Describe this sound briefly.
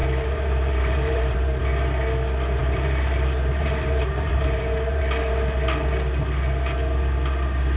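Skid steer engine running steadily under load, heard from inside its open cab: a loud, even low rumble with a steady hum above it and occasional clicks and rattles.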